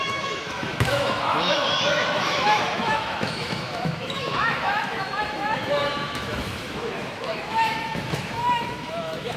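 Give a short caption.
Many children's voices calling and chattering over one another in a gymnasium, with soccer balls thumping now and then on the hardwood floor.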